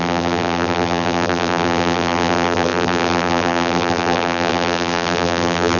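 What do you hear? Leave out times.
Ocean surf breaking on a beach.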